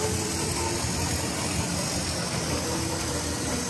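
Tri-ang Hornby 00 gauge Britannia-type steam locomotive, driven by a motor in its tender, running steadily with a train of ferry wagons: an even hum of the small electric motor and the wheels rolling on the track.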